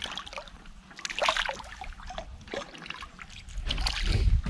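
A small golden dorado splashing and thrashing at the water's surface beside the boat as it is reeled in on the line, in short irregular splashes, with low thuds near the end.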